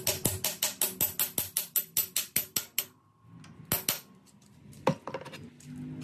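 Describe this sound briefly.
Steel pivot pin of an excavator thumb being driven back through its bore with rapid hammer blows, metal on metal. The blows come in several bursts of quick, even strikes with pauses between.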